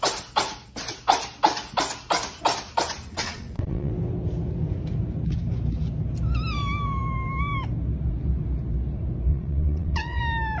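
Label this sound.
cat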